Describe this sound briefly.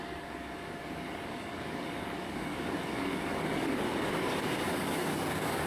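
Class 158 diesel multiple unit drawing into the platform.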